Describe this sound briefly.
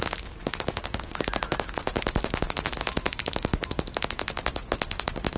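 Bat echolocation calls heard through a bat detector: quick, irregular clicks and wet smacks.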